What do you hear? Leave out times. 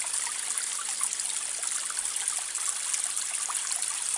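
Steady outdoor background hiss, strongest high up.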